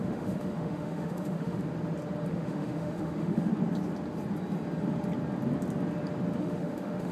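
Steady rain falling, an even hiss with scattered faint drop ticks, over a faint steady hum.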